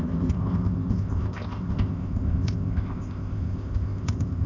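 Shells of boiled swimming crabs cracking in a few sharp clicks as the legs are twisted off by hand, over a steady low hum.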